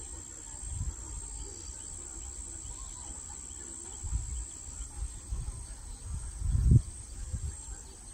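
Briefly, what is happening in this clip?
Wind buffeting the microphone in irregular low gusts.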